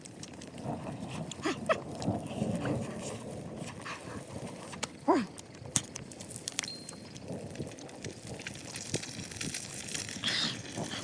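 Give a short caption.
A person eating: chewing and lip-smacking, with scattered small clicks and a few short mouth sounds over faint steady background noise.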